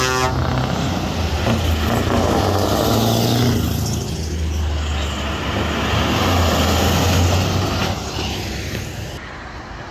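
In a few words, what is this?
truck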